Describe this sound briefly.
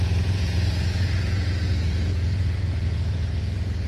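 The engines of a small tracked asphalt paver and a ride-on double-drum roller running steadily together, a low machine drone that shifts in pitch as the machines work.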